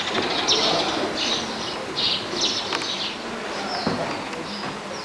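Small birds chirping: a quick run of short, high, downward-sliding chirps several times a second, growing fainter and sparser after about three and a half seconds.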